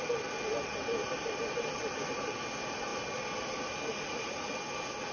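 Electric nail drill and a compact pedicure dust-extractor fan running together during heel filing: a steady whooshing hiss with a thin, high, even whine. It cuts off abruptly near the end.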